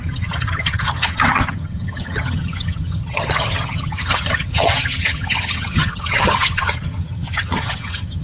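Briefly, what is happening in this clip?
Shallow muddy ditch water sloshing and trickling in irregular splashes as hands grope and scoop through it.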